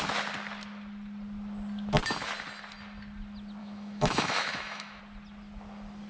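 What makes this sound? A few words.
revolver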